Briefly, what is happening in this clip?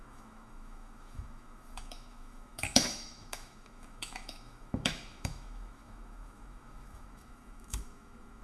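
Scattered clicks and light knocks of a small food processor's plastic lid and bowl being handled.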